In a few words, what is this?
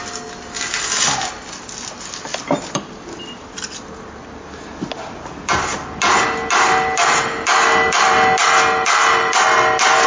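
metal file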